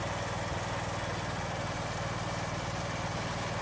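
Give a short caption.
17 HP GX420SL-LPG single-cylinder four-stroke engine running steadily on LPG.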